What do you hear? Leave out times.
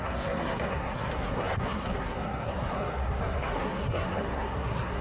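Hyundai 140W wheeled excavator's diesel engine running steadily while the bucket shifts large stones, with scattered clacks and knocks of rock against rock and steel.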